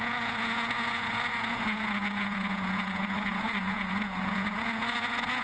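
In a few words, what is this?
boat engine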